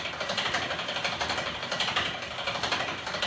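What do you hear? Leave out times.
Homemade magnet-engine machine spinning fast in its aluminium frame: a steady, rapid mechanical clatter of its rotating parts.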